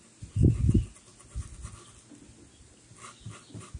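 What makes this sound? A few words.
paintbrush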